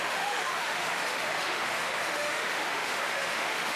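A studio audience laughing and applauding in a long, steady wave.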